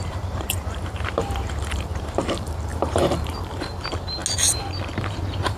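Close-up chewing of a mouthful of food, with a spoon and fork clinking and scraping on a plate several times.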